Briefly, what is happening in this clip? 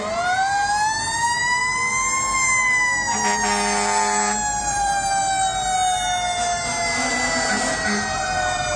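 Fire engine sirens.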